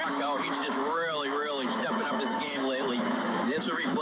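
Excited hockey play-by-play commentary over an arena crowd cheering a goal.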